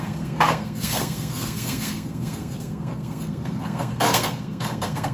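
A few short knocks and rustles over a steady low hum; the loudest knocks come just over half a second in and about four seconds in.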